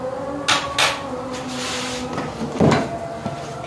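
Kitchen items handled on a counter: two light clicks about a second in and a sharper knock near three seconds, over a faint hiss.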